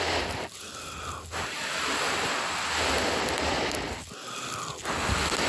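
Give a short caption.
A person blowing long, steady breaths into a smouldering punk-wood ember in a tinder bundle, three blows with breaths drawn in between.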